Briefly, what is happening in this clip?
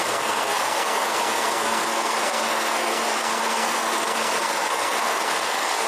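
R160A/B subway train in a station: its equipment hums steadily and the wheels clatter over the rails, with some wheel squeal.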